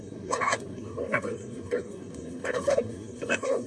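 A small animal whining: about eight short, high cries in quick clusters, each bending up and down in pitch. A steady low hum runs underneath.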